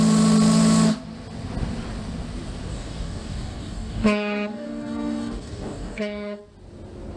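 A ship's whistle blowing three blasts. The first is a long blast that stops about a second in, then a blast of about a second and a half near the middle, then a short one right after; each tone carries a hiss. Steady background noise fills the gaps.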